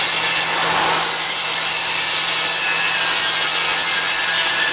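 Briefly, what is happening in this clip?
A CNC router spindle cutting into wood, heard as a steady whine and hiss.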